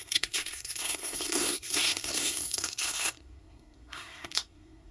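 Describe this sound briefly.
Wide roll of printed paper tape being peeled off the roll in several long, crackly pulls. Between the pulls, quieter rubbing comes from the tape being pressed down onto a paper journal page.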